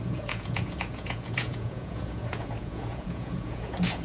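Ouai leave-in conditioner's pump-spray bottle being worked: about five quick clicking pumps in the first two seconds, then one louder, longer spritz of mist about four seconds in.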